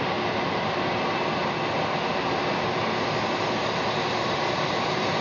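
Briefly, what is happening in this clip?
Airbus A320 jet engines at taxi idle.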